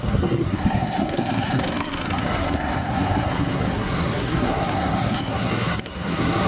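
Diesel locomotive approaching slowly, its engine running with a deep rumble, while a railway level-crossing alarm sounds a repeating two-tone signal, a lower and a higher note alternating about once a second.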